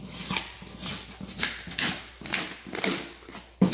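Painted paper face of drywall tearing as it is peeled off inside a knife-scored circle: a series of short ripping sounds.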